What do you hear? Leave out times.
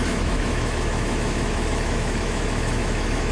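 Garbage truck's engine idling steadily at the curb.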